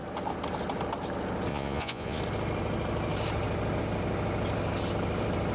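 Mercedes-Benz 240 GD's four-cylinder diesel engine idling steadily. A few sharp clicks and knocks in the first couple of seconds come from the car phone's handset being unclipped from its dashboard cradle.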